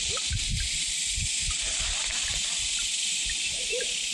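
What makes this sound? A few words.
insects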